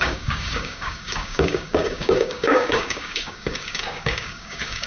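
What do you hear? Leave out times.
Plastic jug knocking and scraping against a pot of cake batter as its contents are worked out: many small clicks and knocks.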